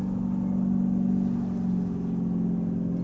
Nydri, Lefkada - Nydri Beach Atmosphere
Beach sounds Nydri, Lefkada, Greece.